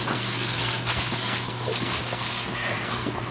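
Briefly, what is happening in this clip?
Scraping and rubbing of a sword being handled, the steel blade sliding into its scabbard, over a steady low hum.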